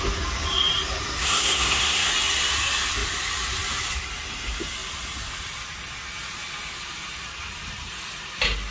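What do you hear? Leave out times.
Taff Vale Railway Class 02 0-6-2T steam tank engine working slowly past with its coaches.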